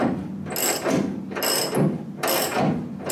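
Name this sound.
ratchet wrench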